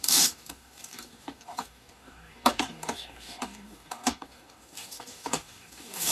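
Clicks and knocks of a fabric roman blind's headrail being worked into its mounting by hand, with the fabric rustling briefly twice.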